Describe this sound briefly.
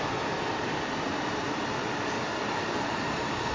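Stockholm commuter train, an X60 electric multiple unit, arriving at an underground station platform.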